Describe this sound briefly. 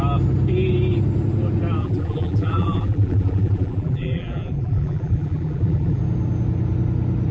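Truck engine running steadily while driving, heard from inside the cab, with road noise.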